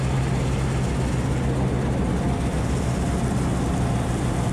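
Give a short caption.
New Holland 8080 combine harvester running close by as it cuts wheat: a steady engine drone under a dense, hissing noise.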